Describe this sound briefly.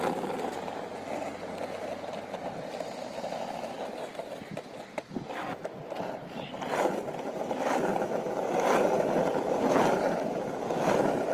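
Skateboard wheels rolling over rough asphalt, a steady gritty rolling noise with scattered sharp clicks along the way.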